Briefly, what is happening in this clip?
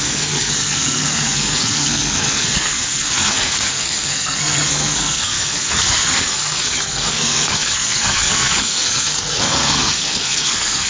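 SD 40C veneer grinding machine running: a loud, steady hiss-like rush of the machine at work.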